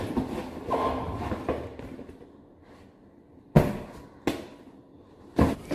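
Clothes and a backpack's fabric rustling as they are stuffed into the bag, then three sharp knocks under a second apart near the end.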